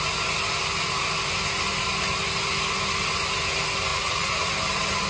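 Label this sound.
band sawmill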